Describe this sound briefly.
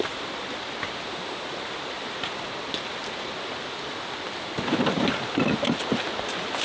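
Steady rain hiss with scattered sharp drip ticks.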